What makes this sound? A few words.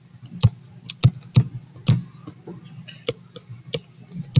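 stylus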